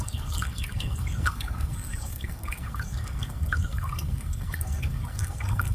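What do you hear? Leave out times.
Small creek babbling and trickling steadily over stones, quiet, with a few faint high bird chirps now and then.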